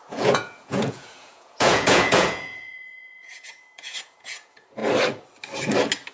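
A new rear main seal being pressed and worked by hand into a 6.7 Cummins rear main seal cover, the seal and cover scraping and rubbing against each other and the bench in five short strokes. The longest, loudest scrape comes about two seconds in and leaves a faint ringing tone that dies away.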